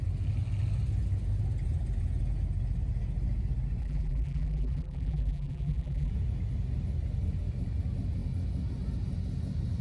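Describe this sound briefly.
Classic cars' engines running as they cruise slowly along a street, a steady deep engine note.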